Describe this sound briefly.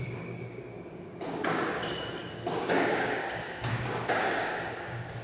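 A squash rally.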